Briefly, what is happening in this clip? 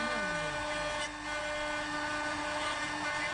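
Multi-spindle 4-axis CNC router carving wood: the spindle motors give a steady whine at several pitches over a constant hiss as the bits cut into the wooden workpieces turning on the rotary axes.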